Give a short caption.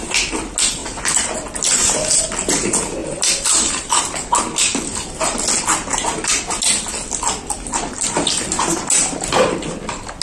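Close-up mukbang eating sounds from two people eating rice and chicken with their hands: wet chewing and lip-smacking, with many short mouth clicks.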